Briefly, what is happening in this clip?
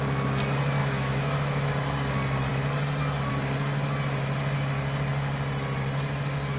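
Kubota M7040 tractor's four-cylinder diesel engine running under load while pulling a disc plough through wet ground.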